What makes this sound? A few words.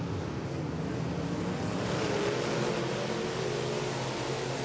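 race car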